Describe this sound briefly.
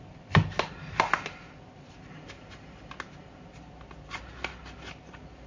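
Scattered light plastic clicks and taps from an Asus Zenfone 2 being handled on a cloth-covered bench while its snap-on plastic back cover is worked loose.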